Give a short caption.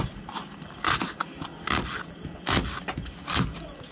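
Kitchen knife slicing a red onion on a plastic cutting board.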